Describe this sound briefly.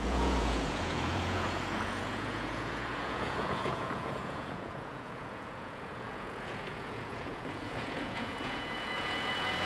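Road traffic crossing a level crossing.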